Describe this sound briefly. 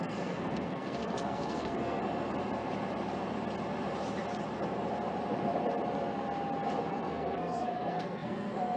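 Inside a Class 185 diesel multiple unit on the move: the steady drone of its Cummins QSK19 diesel engine and drivetrain with a high whine over the rumble of the wheels.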